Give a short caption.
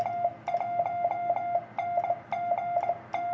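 Morse code sidetone from a QRP CW transceiver.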